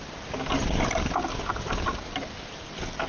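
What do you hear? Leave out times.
Birds at a window seed feeder.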